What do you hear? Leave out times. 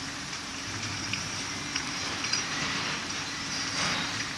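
Automatic glass bottle washer and its infeed conveyor running: a steady machine hum and hiss, with empty glass bottles clinking against each other in many small, irregular clicks.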